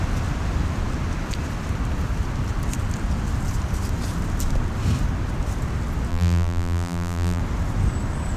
Pasiliai, Lithuania, breathing of european bison
the biggest wild animal in Europe: european bison. the beast is sniffing my microphones
Panevėžio apskritis, Lietuva, 14 March 2020, 13:15